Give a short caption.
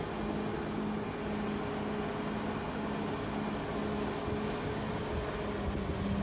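Cat D6R XL crawler dozer's diesel engine running steadily under load as it pushes soil.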